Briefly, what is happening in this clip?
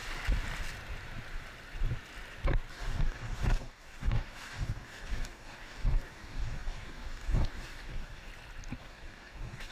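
Shallow beach surf sloshing and splashing around a waterproof action camera held right at the waterline, with frequent dull thumps as water and waves hit the housing.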